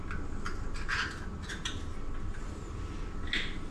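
Eggshell being handled over a mixing bowl after cracking an egg: a run of faint light clicks and crackles, then a sharper click about three and a half seconds in.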